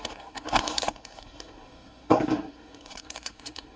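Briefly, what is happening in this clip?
Cardboard and plastic wrapper of a 2021 Donruss football card hanger box being torn open and crinkled, in irregular bursts of tearing and crackling with a few sharper snaps.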